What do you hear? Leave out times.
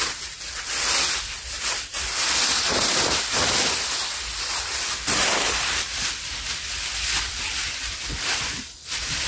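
A thin black plastic trash bag rustling and crackling as it is shaken open and worked down over the rim of a plastic trash can.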